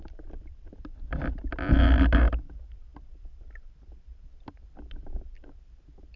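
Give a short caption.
Water sloshing against an action camera's waterproof housing held at and under a river's surface, heard muffled through the case: a steady low rumble with many small knocks and several louder swashes.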